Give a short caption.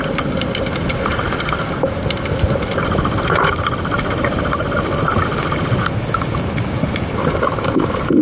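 Wind on the microphone and surf washing against sea rocks, a steady rush of noise.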